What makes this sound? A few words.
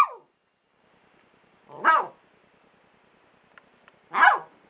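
dog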